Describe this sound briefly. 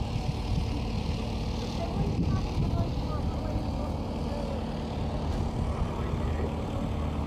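Wind buffeting the microphone as a dense low rumble.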